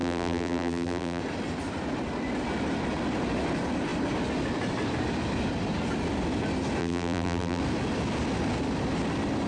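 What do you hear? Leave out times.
Freight train hopper cars and boxcars rolling past close by: a loud, steady rumble of steel wheels on rail that barely changes.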